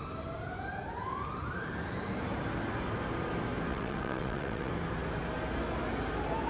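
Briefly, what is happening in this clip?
New York City subway B train pulling out of a station and accelerating.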